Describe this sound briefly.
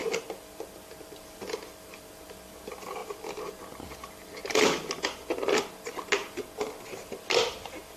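Hard plastic housing of an OOKAS ceiling exhaust fan being lifted, turned and handled: irregular clicks, taps and rubbing of plastic, with a handful of sharper knocks.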